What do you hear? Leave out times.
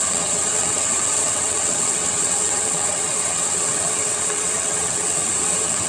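Piling rig running steadily while pre-boring a pile hole: a constant heavy machinery drone with a low hum and a high hiss.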